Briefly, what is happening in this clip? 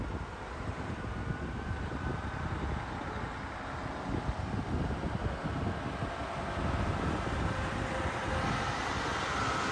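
Mercedes-Benz articulated truck (tractor unit with curtainside trailer) driving at low speed, its engine and tyres growing steadily louder as it approaches.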